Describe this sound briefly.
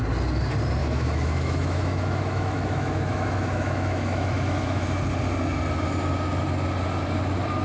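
Heavy diesel earthmoving machinery running: a steady, loud low engine drone from the crawler bulldozer and dump truck working close by.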